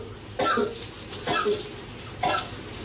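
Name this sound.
cough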